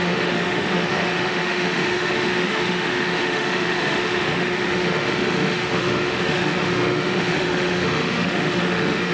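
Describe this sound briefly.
Food processor motor running steadily, its chopper blade grinding fresh strawberries and dates into jam.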